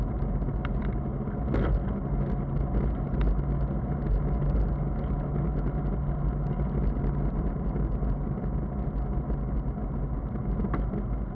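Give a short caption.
Bicycle riding along a wet asphalt road: a steady rumble of wind on the microphone and tyre noise.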